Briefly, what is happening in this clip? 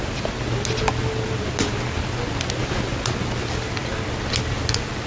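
Small metal parts of a Taurus 85 revolver's lockwork clicking as the trigger return spring and strut are worked into place between the trigger and frame: about ten sharp, irregular clicks, three of them louder.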